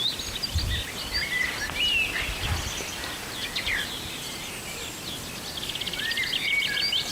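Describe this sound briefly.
Songbirds chirping and trilling with short repeated calls in quiet open country.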